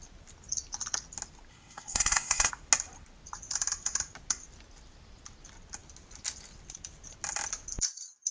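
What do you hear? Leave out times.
Trail-camera audio: a steady hiss with irregular scratching and clicking as a black bear climbs a tree and grips the monitoring station's frame.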